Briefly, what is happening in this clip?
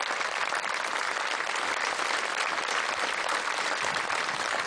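A large crowd applauding: dense, steady clapping that holds at one level without a break.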